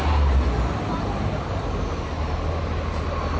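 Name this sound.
outdoor rumble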